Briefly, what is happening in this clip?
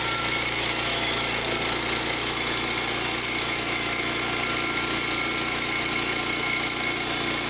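Petrol engine of a Woodland Mills portable band sawmill running under load as its band blade saws through a pine log, steady and loud.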